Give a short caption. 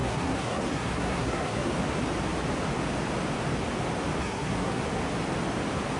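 Water from a dam release rushing steadily over the crest spillway openings of the stone-faced Sengari Dam and down its face, a continuous waterfall roar.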